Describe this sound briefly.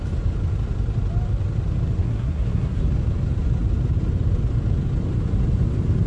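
Motorbike riding through city traffic: its engine and road noise make a steady low rumble.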